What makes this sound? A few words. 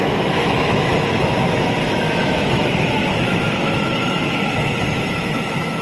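train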